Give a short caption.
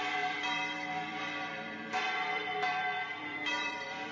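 Church bells pealing.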